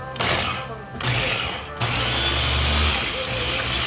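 Small press-top electric food chopper's motor whirring as it blends jalapeños. It runs in two short pulses, then steadily from about halfway, with a low motor hum under the blade noise.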